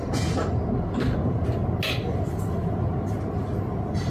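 A camera battery charger being plugged into a wall socket: a soft rustle, a thump about a second in and a sharp click about two seconds in, over steady low background noise.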